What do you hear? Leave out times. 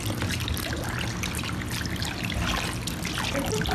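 Water running from a garden hose into a basin of soapy laundry, with splashing and sloshing as the clothes are worked by hand in the water.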